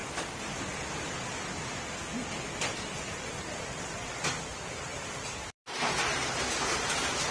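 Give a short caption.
Hailstorm: heavy rain and hailstones falling, a steady hiss dense with small impacts.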